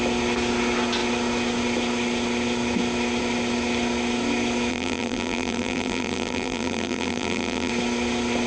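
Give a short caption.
Steady mains hum from a tube radio being powered up slowly on a variac, with a few faint ticks.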